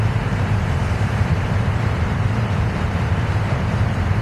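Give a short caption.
A boat's engine running steadily under way: a constant low drone, with water and wind noise rushing past.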